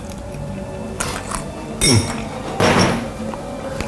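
Spoons clinking on ceramic bowls as two people taste risotto. About two seconds in comes a loud, short sound whose pitch drops steeply, then a short hissing burst, and a single click near the end.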